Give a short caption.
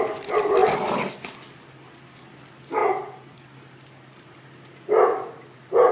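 Dog barking.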